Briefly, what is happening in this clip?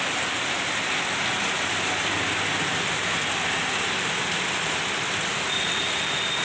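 Heavy rain pouring steadily onto a road and pavement, with water splashing down from an awning. The hiss is even throughout.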